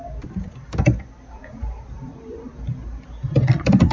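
Computer keyboard and mouse clicks: a single click about a second in, then a quick run of key clicks near the end.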